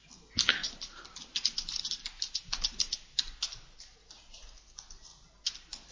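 Typing on a computer keyboard, faint: quick runs of key clicks, a short pause, then a few more keystrokes.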